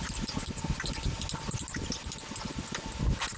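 Metal spoon and chopsticks clinking and scraping against a metal bowl as bibimbap is stirred, a quick irregular run of small clicks.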